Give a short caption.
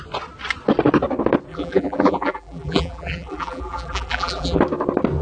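Cylinder head of a 1981 Honda GL1100 Gold Wing being worked loose from the engine block: irregular metal knocks, clicks and scrapes in short clusters as the head is rocked and tapped while it is still stuck on its gasket.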